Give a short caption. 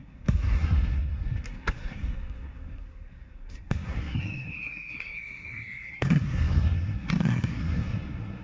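Aerial fireworks shells bursting with deep booms, about four heavy bursts with sharper cracks between them.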